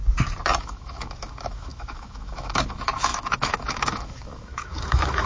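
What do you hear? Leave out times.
A bundle of old stereo wires and plug connectors being handled and snipped with wire cutters: irregular sharp clicks, rattles and rustling.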